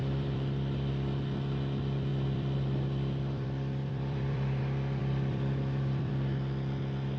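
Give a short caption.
Outboard motor running steadily at speed, pushing an aluminium boat along a river, with a hiss of water rushing past the hull.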